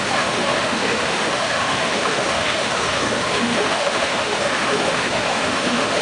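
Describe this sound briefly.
Water pouring from the perforated inlet pipe of a homemade fleece filter onto the fleece, running and splashing steadily.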